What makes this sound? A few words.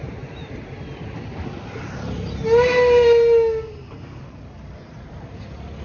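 vehicle horn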